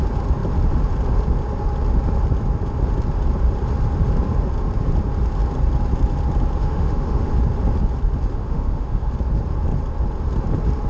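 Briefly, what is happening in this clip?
Steady road noise of a vehicle driving at highway speed, tyre and wind noise with a deep rumble and a faint steady whine over it.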